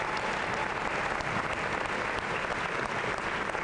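Audience applause in a large gym: many people clapping steadily, a dense unbroken patter.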